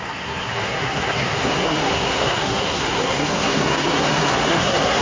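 Mountain stream rushing steadily over rocks. It fades in over the first second.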